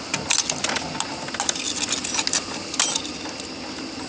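Scattered light clicks and small metallic rattles of gear being handled, with a sharper click about three seconds in.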